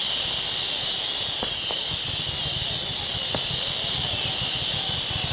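Ground-fired fireworks, fountains and comets, hissing loudly and steadily, with a few sharp pops as shots go off about one and a half and three and a half seconds in.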